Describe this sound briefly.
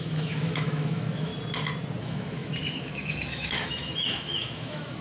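A silicone spatula stirs and scrapes thick cake batter in a glass bowl, with two sharp taps against the glass.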